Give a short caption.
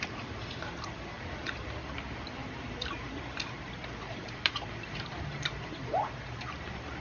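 Close-miked chewing and wet mouth sounds while eating kimchi, with scattered light clicks of wooden chopsticks against a plastic food container.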